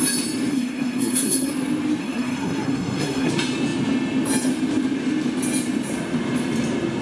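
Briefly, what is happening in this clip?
Steady low rumble of a passing vehicle.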